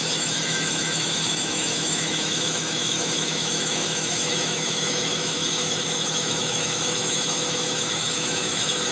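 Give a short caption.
CNC wood lathe turning a wooden baseball bat blank with a spinning circular saw blade in place of carbide cutters, taking a 3 mm-deep pass with the spindle at 3000 RPM. The blade cutting the wood gives a steady, unbroken, high-pitched machine whine and hiss.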